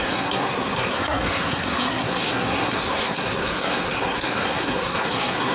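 Ground chilli, shallot, garlic and shrimp-paste spice paste sizzling and spitting with many small pops in a hot wok, stirred and scraped with a spatula, with one sharper knock of the spatula on the wok about a second in.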